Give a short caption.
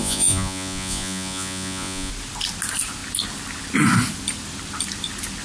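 People eating pasta: soft chewing and a few light fork clicks on a plate.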